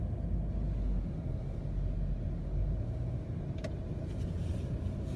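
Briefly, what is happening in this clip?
Street traffic: cars driving past close by, a loud, steady, low rumble of engines and tyres.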